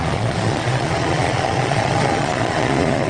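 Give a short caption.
Engines of classic American cars and hot rods running low and steady as they roll past one after another at walking pace, with no revving.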